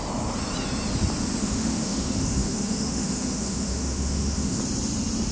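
Steady outdoor street ambience: a constant high-pitched hiss over a low rumble, with no distinct events.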